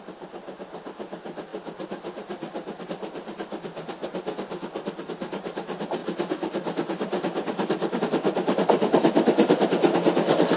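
JNR Class C12 steam tank locomotive C12 66 working under steam, its exhaust chuffing in a rapid, even beat that grows louder as it approaches. The sound cuts off suddenly near the end.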